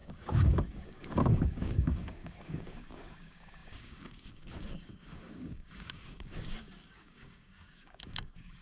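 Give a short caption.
Fishing from a kayak: a baitcasting reel being cast and cranked, with handling noise, water against the hull and a few sharp clicks and knocks in the first part.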